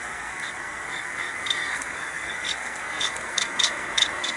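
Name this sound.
finch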